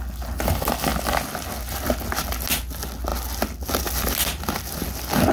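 Crinkling and crackling of a bubble-lined padded mailer and its plastic-wrapped contents being handled and pulled apart, with sharp crackles scattered through an even rustle.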